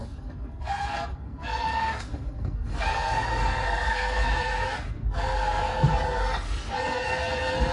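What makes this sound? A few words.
hydraulic pump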